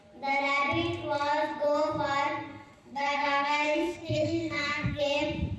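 A boy singing into a microphone in a high child's voice, with long held notes. He starts about half a second in and pauses briefly near the middle.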